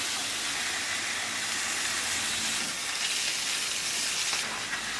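Sausages sizzling in a frying pan on a gas stove: a steady hiss of frying fat.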